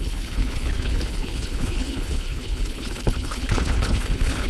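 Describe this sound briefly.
Mountain bike riding fast down a dirt singletrack: wind rumbling on the microphone, tyres rolling over dirt and the bike rattling with knocks over bumps.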